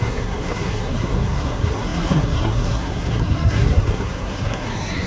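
Wind buffeting the microphone as a steady low rumble, with small waves lapping around the boat.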